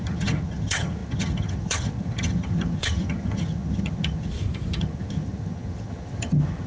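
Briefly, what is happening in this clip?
Light metallic clicks and ticks of an Allen wrench working a clamp bolt into a table's pipe as it is tightened hand tight.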